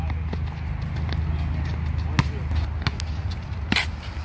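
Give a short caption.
Basketball bouncing on an outdoor hard court: a string of irregularly spaced sharp bounces as it is dribbled, over a steady low rumble.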